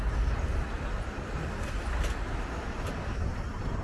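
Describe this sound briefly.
City street traffic heard from a moving bicycle: a steady wash of vehicle noise with a heavy low rumble.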